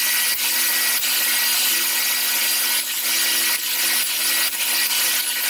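Table saw running steadily while small wooden blocks are pushed through the blade in a jig to cut notches. A steady hum with a thin high tone, dipping slightly every second or so.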